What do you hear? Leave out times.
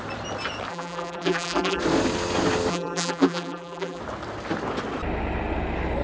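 Loaded log truck's diesel engine running at a crawl, with a few sharp clanks and a brief pitched tone.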